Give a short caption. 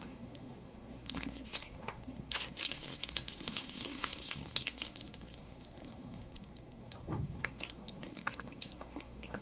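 Close-miked eating sounds: a sheet of plain dried seaweed (gim) crackling and crunching as Samyang Carbo Buldak noodles wrapped in it are bitten and chewed.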